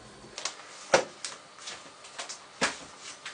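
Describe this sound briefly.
Newspapers being handled and sorted by hand: repeated sharp rustles, slaps and thuds of paper and paper bundles.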